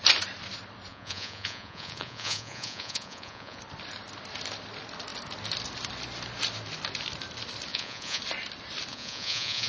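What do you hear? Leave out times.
A thick stack of paper crackling and tearing as it is bent back and forth in the hands.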